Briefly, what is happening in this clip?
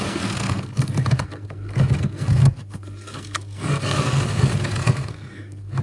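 A metal spoon scraping thick frost off the inside walls of a freezer.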